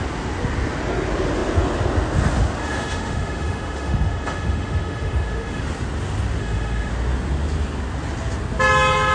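Steady rumble of street traffic outdoors. Near the end, a vehicle horn sounds once for under a second.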